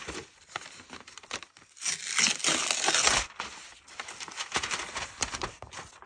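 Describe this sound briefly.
Paper from a window envelope being pulled apart, crinkled and torn by hand, in repeated bursts with short pauses between.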